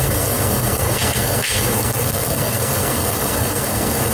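Bitter gourd strips sizzling gently in coconut oil in a pan on low flame, a steady even hiss. A few sharp crackles come about one and a half seconds in, the last one the loudest.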